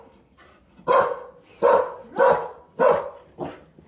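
Small curly-coated dog barking excitedly at its people coming back: after a short pause, four sharp barks about half a second apart, then a fainter fifth near the end.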